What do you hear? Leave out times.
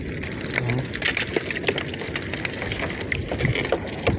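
Water lapping gently around a small boat, with scattered light clicks and taps as a net crab trap and live blue crabs are handled on bamboo slats.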